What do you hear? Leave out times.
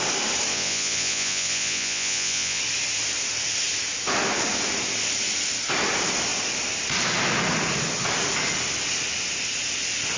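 A 5-ton fully hydraulic closed-die forging hammer striking hot steel in its dies.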